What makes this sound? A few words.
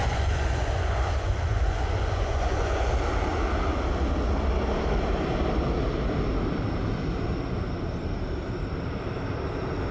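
jet airliner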